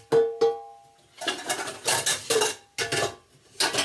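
Kitchen utensils and dishes clattering. Three sharp knocks with a short ringing tone come in the first second, then bursts of clatter follow.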